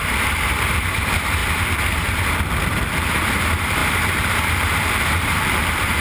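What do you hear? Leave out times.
Loud, steady rush of freefall wind buffeting a skydiver's camera microphone, with a deep rumble under a hiss.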